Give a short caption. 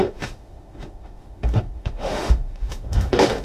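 Hands handling trading cards and foil pack wrappers on a tabletop: scattered rustles, taps and scrapes.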